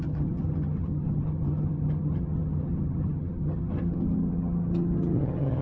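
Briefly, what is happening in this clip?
Nissan SR20DET turbocharged 2.0-litre four-cylinder engine with a big turbo, heard from inside the cabin while driving.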